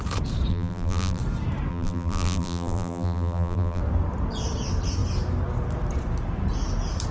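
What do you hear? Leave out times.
Kitchen knife cutting onion and herbs on a wooden cutting board: irregular taps and crunchy cuts over a steady low rumble.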